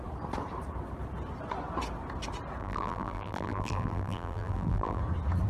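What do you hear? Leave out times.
Tennis ball being served and rallied.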